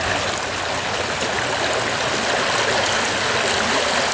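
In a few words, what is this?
creek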